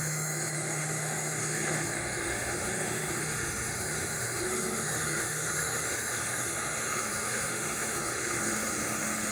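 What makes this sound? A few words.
milling machine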